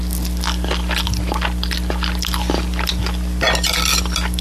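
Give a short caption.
A person chewing and crunching crispy-coated fried chicken: a string of small, irregular crunches and moist clicks.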